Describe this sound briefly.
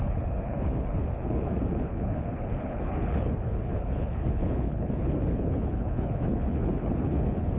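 Car driving at a steady speed: a constant low rumble of road and tyre noise with engine hum.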